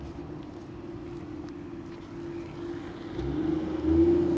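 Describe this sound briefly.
Toyota Soarer 2.5GT-T's 1JZ-GTE turbocharged straight-six, breathing through an aftermarket muffler, driven around at low speed. The engine note rises and falls as it goes through the gears.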